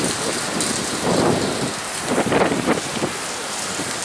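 Wind buffeting the camera microphone outdoors, a rough rushing noise that swells and eases.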